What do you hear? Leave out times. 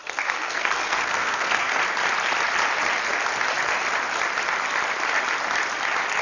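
Audience applauding.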